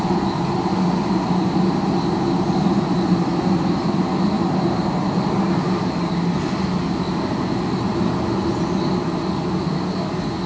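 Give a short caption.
Steady hum of distant city traffic heard through a sound mirror, a pair of parabolic listening dishes, with a thin high tone held above it.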